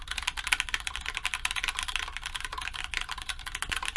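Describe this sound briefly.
Fast, continuous typing on a plateless Grid600 tray-mount mechanical keyboard with stock Gateron Yellow linear switches and GMK keycaps, center post removed. It has a hollow sound with more PCB sound than case sound.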